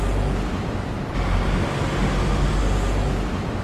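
Steady low rumble of road-vehicle noise, with a slight shift in its higher hiss just over a second in.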